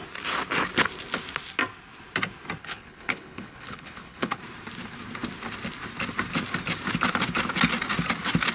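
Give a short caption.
Irregular rustling and sharp crackling clicks of a hunter on skis handling a fladry line of red cloth flags on a cord and a flag reel among snowy brush and twigs, with skis scuffing in the snow.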